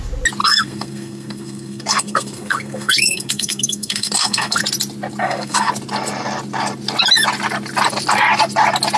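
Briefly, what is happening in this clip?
Dog playing with its toys.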